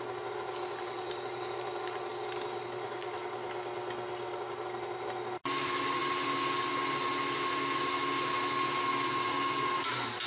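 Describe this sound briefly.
Stand mixer with a wire whisk beating mashed pinto beans in a stainless steel bowl. It opens with a few scattered scrapes and clinks of a spatula against the whisk and bowl.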